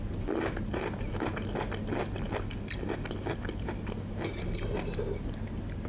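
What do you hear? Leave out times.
A person chewing a mouthful of food close to the microphone: irregular soft mouth clicks.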